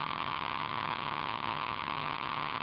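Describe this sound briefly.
On-board sound of a vehicle lapping a race circuit: a loud, steady rushing noise.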